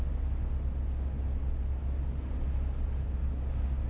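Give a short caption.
Steady low rumble of a Scania S500 truck cruising at highway speed, engine and road noise heard from inside the cab.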